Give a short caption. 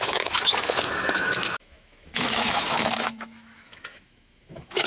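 Car tyre rolling over and crushing small objects, walnuts among them. A series of separate bursts of crunching and cracking, each starting and stopping abruptly.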